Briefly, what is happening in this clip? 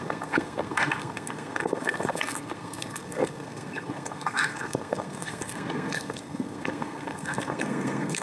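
Close-miked eating sounds: a woman spooning up and chewing a creamy green dessert topped with crumbled chocolate cookie.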